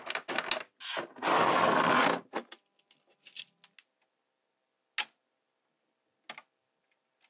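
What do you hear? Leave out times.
Magnetic balls clicking sharply as they snap together, mixed with short rattling, scraping runs as strings of balls are rolled and pushed into place.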